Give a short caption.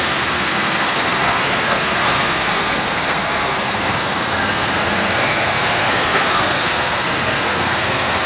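Steady street traffic noise: the engines of cars and a city bus in slow traffic.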